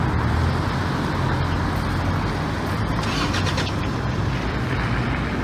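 Steady low rumble of distant road traffic, with a brief hiss about halfway through.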